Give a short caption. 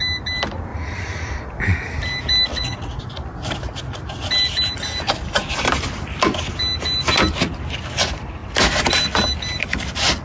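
Fiat 500 door glass and its plastic guide clip being worked into the door's rubber window track: repeated sharp clicks and knocks, irregularly spaced, over a steady low hum.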